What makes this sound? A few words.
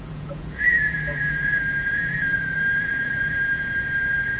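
whistling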